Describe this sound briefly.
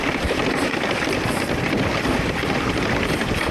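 Wind buffeting a small camera microphone over steady water splashing and churning around a moving pedal boat.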